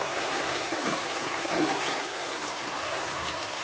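Thick onion-tomato gravy bubbling and sizzling steadily in a pan on a gas flame, with a wooden spatula stirring through it. The bubbling is the sign that the gravy is starting to fry down (bhuna) in its oil.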